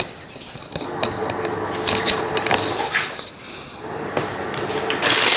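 Scattered faint clicks and handling sounds on a table, then near the end loud crinkling of the plastic wrapper of a sweet bread being opened.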